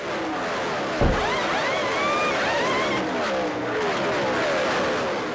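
Race cars running at speed, several engine notes sweeping up and down in pitch as they pass, with a low thump about a second in. The sound fades out near the end.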